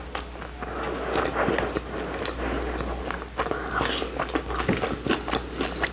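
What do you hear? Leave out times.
Close-miked eating sounds of a person chewing rice and biting raw cucumber slices: irregular crunches and wet mouth clicks throughout.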